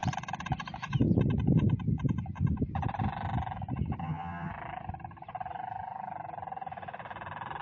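Motorcycle exhaust buzzing through a balloon fitted over the silencer as the bike rides in the distance, with a choppy, louder rumbling stretch about one and a half seconds in. The buzz steadies and grows louder near the end as the bike comes back.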